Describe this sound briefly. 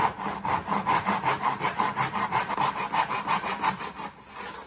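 Backsaw cutting through a strip of wooden frame moulding held in a plastic miter box: two runs of quick, even back-and-forth strokes with a short pause between them.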